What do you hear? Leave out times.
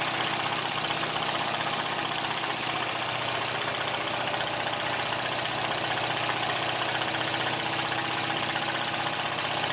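Burnac Vulcan model steam engine on a vertical copper boiler, running fast and steadily on live steam: a rapid, even exhaust beat with a steady high-pitched tone above it.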